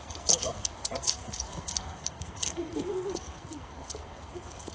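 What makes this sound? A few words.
footsteps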